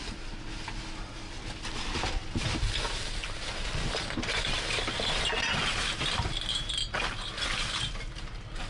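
Hands rummaging through discarded junk in a dumpster: scattered clinks, knocks and rustles of objects being picked up and moved about, with the sharpest knocks a little past the middle.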